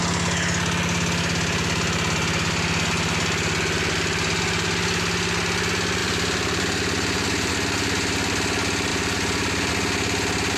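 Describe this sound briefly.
Single-cylinder diesel engine running steadily under throttle, driving a 3-ton winch through a belt and gearbox as its drum winds in steel wire rope.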